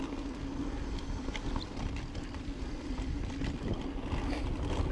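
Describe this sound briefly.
Mountain bike descending a dirt bike-park trail.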